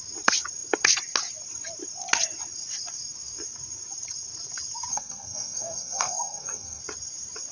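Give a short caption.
Steady high-pitched insect chorus, like crickets in grass.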